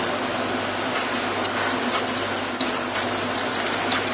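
Common house martin chick calling: a run of short, arched, high chirps, about two a second, starting about a second in.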